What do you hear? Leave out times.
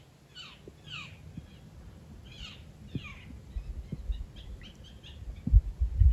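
A bird calling faintly.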